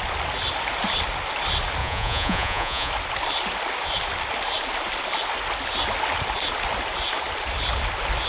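River water rushing steadily over shallow riffles, with gusts of wind buffeting the microphone. A faint high chirping repeats about twice a second underneath.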